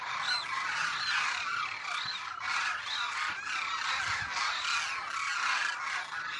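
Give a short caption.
A flock of demoiselle cranes calling in flight: many overlapping calls keep up without a break.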